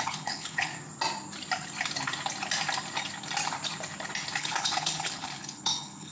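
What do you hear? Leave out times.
Eggs with chopped tomato, onion and curry leaves being beaten by hand in a glass bowl.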